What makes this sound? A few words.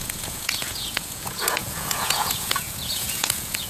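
charcoal fire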